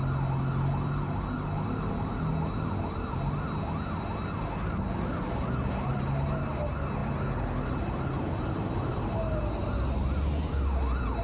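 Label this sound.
siren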